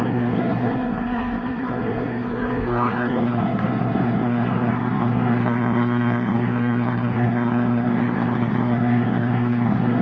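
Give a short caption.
Microwave oven running with a steady electrical hum while it heats an egg on the turntable.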